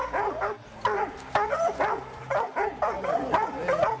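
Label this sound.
dog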